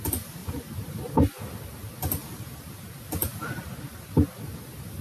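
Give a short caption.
Computer mouse clicks: about seven single, widely spaced clicks.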